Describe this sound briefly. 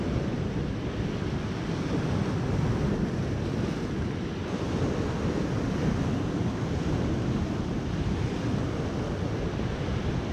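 Sea surf breaking and washing over a rocky shore in a continuous rushing wash that swells and eases, with wind buffeting the microphone.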